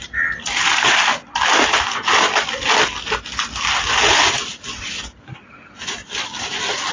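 Clear plastic packaging crinkling and rustling in irregular bursts as a clothing top is pulled out of it. The rustling gets fainter after about five seconds and stops suddenly near the end.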